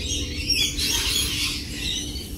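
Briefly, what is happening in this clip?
Several wild birds chirping and singing at once, a busy stream of short, high calls overlapping, over a faint low steady hum.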